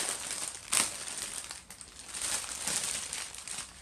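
Crinkling of the packaging around skeins of yarn as it is handled: irregular bursts of crackle, with a sharp crackle about a second in.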